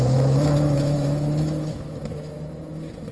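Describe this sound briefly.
Rally car engines on a gravel stage. The first revs hard, climbing in pitch.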